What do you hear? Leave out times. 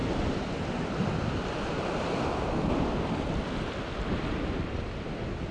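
Ocean waves breaking and washing up the shore, with wind on the microphone.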